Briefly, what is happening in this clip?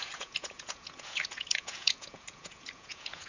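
Small black pig eating wet food from a bowl: fast, irregular wet chewing and smacking that runs on without pause.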